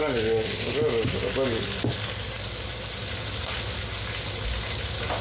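Food sizzling in a pan on a gas stove, a steady frying hiss with a few faint ticks. A man's voice is heard briefly at the start, and there is a sharp knock about two seconds in.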